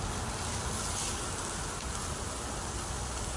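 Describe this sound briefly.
Chorizo and onions sizzling steadily in oil in a hot cast-iron Dutch oven as the sausage browns and its fat renders.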